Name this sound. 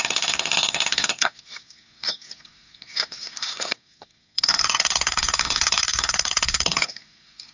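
hiss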